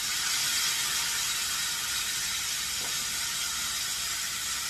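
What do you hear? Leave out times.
Mixed vegetables that were soaked in hot water sizzling in hot oil in a frying pan. The sizzle is loudest as they go in and slowly dies down.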